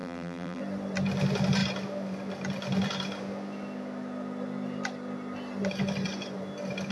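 Sewing machine stitching a zip onto leather, running in short spurts over a steady motor hum.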